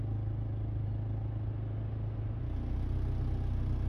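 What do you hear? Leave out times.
Hyundai i20 N's 1.6-litre turbocharged four-cylinder engine and exhaust heard from behind the car as it pulls away slowly.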